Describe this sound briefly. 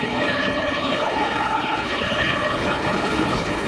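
German fire engines' two-tone sirens (Martinshorn) sounding under emergency signal, with more than one siren alternating high and low tones out of step with each other. Truck engine and tyre noise swells over the sirens as a vehicle passes close.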